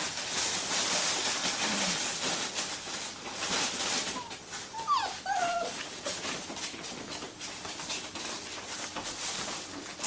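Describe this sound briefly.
Greater Swiss Mountain Dog puppies, six weeks old, whimpering and yipping a few times, briefly. Their paws and bodies keep newspaper and a plastic tarp rustling and crinkling throughout.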